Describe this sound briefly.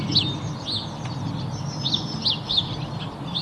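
Many small birds chirping in quick, short calls, over a steady low rumble.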